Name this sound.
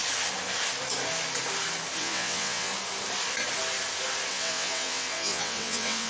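frying food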